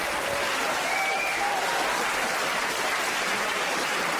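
Large theatre audience applauding steadily, many hands clapping together.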